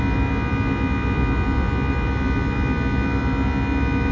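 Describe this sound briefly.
Steady jet engine and air-conditioning hum inside an Airbus A319's passenger cabin, a low rumble carrying many fixed tones.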